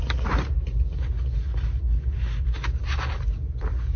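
A sheet of paper being handled and a felt-tip marker scratching across it in short strokes.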